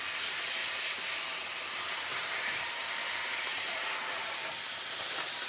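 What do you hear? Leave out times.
Steam hissing steadily from a hose tip held under a towel against a guitar's neck joint, softening the old glue.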